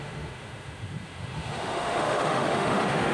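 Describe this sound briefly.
Ocean waves washing onto the shore.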